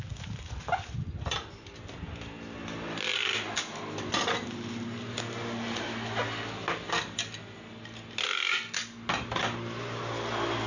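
Packing tape pulled off a handheld tape dispenser in two short, loud rips, with the crinkle of bubble wrap being folded and pressed around a parcel.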